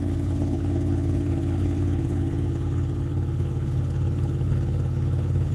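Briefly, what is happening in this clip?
Honda VFR800's V4 engine idling steadily, with no revving.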